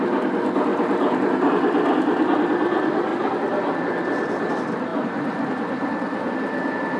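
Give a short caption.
O-gauge three-rail model trains running on a layout: a steady rumble of metal wheels on track that starts abruptly and holds throughout.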